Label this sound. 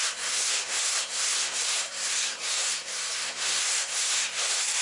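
sanding block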